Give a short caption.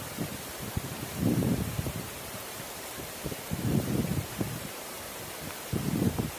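Steady hiss of heavy rain with several low rumbles of thunder.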